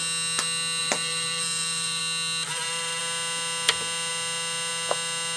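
Small cassette-loading (cradle) motor of a Tascam DA-30 mkII DAT deck running continuously with a steady electric whine and a few light clicks, cutting off abruptly near the end. Its tiny drive belt has perished, so the motor runs without loading the tape.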